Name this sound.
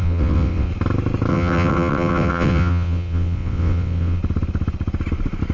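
ATV engine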